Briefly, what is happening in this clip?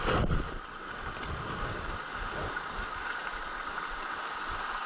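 Shallow creek water rushing steadily over rocks and gravel.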